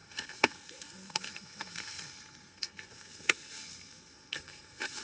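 Scattered sharp knocks and clicks, about nine in all at uneven intervals, with a faint voice briefly in the background about a second in.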